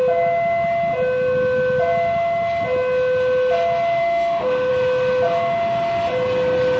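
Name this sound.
level crossing alarm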